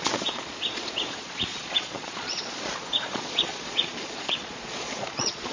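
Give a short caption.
Birds calling in bush.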